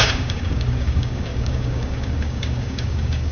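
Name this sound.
bolts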